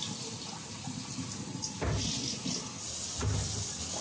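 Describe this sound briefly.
Water running from a tap into a sink, with dishes and pots clattering against each other.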